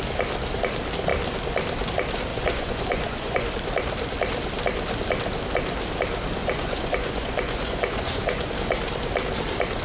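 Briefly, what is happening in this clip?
Meccano-built Stirling engine running steadily.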